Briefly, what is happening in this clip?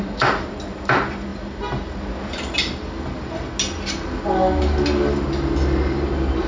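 Kitchen knife slicing red chili peppers on a wooden chopping board.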